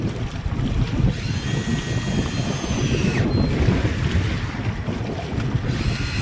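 Wind buffeting the microphone over choppy sea from a small boat, a constant low rumble. Twice, for about two seconds each, a high-pitched whine rides over it.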